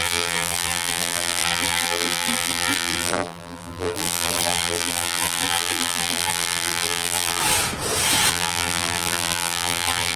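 A steady hiss, broken by short sudden drops about three and a half seconds in, about seven and a half seconds in and near the end.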